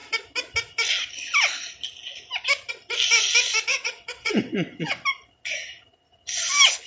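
Ring-necked parrot making rapid, high-pitched, laugh-like chattering calls, with a lower falling laugh-like sound about four and a half seconds in and a short pause just after.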